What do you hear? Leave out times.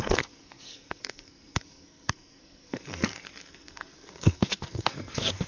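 Camera handling noise.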